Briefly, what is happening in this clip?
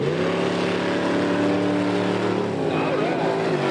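Mud-racing pickup truck engines running hard at high revs, holding a steady note.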